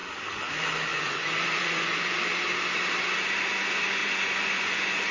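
Countertop blender running, puréeing boiled tomatoes and a garlic clove into a sauce. The motor speeds up over the first second, runs at a steady pitch, then is switched off right at the end and starts to wind down.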